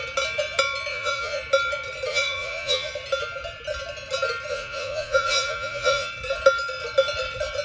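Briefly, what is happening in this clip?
Many cowbells of different pitches on grazing cattle, clanging and ringing irregularly and overlapping as the animals move their heads to crop grass.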